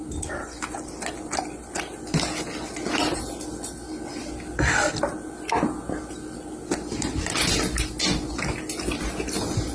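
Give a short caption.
A metal fork clinking and scraping against a dish, with a golden retriever chewing food taken off the fork. The sound comes as scattered short clicks and knocks over a faint steady hum.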